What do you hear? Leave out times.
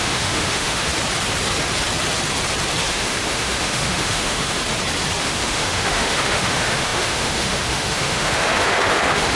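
Steady rain, a dense even hiss.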